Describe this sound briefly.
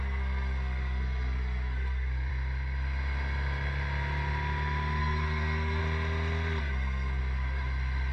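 Triumph Thruxton 900's air-cooled parallel-twin engine running under way, its pitch rising and falling several times as the throttle is opened and eased.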